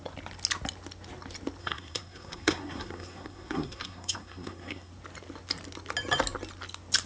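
Close-miked chewing and mouth sounds of a person eating, with many short wet clicks scattered throughout.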